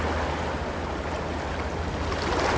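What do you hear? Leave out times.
Small sea waves washing in against a rock breakwater, with wind rumbling on the microphone.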